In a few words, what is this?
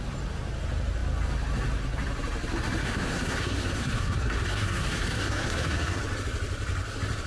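vehicle engine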